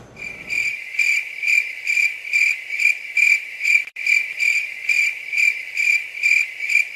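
Cricket chirping in an even rhythm, a little over two high chirps a second. A short noise dies away at the very start, and there is one sharp click near the middle.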